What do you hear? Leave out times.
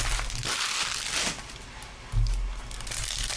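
Foil wrapper of a trading-card pack crinkling as it is handled and torn open, in two bouts of rustling.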